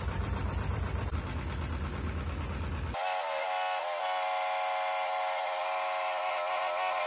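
The homemade remote-control excavator's engine running with a steady deep rumble. About three seconds in, the rumble cuts off abruptly and a steady whistle-like tone with several overtones takes over.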